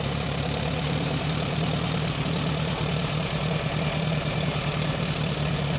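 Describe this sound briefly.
J I Case 312 tractor's four-cylinder gas engine running steadily.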